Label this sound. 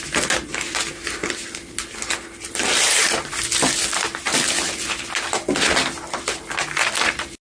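plastic bag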